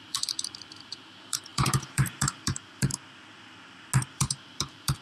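Typing on a computer keyboard: irregular key clicks in short flurries, with brief pauses between them.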